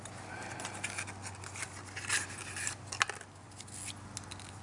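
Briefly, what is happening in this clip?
A cardboard spark plug box being handled and opened and the new spark plug taken out, with rustling and scattered light clicks over a steady low hum.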